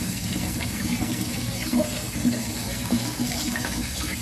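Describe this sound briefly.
Thin stream of water from a pipe pouring steadily into a koi pond, splashing at the surface.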